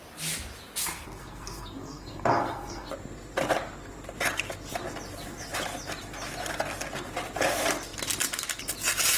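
Hands opening a cardboard tea box and handling a paper tea-bag sachet: rustling, crinkling and clicking of card and paper that grows busier near the end, with one sharp knock about two seconds in.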